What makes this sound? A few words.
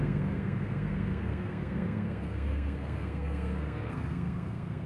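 engine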